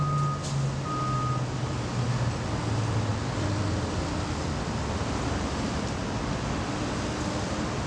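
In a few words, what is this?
dump truck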